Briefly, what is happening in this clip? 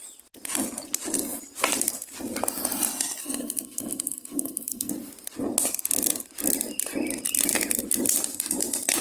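Small campfire crackling and popping as air is blown onto its embers through a homemade tree-bark tube blower, a low rushing blow heard again and again while the fire flares up.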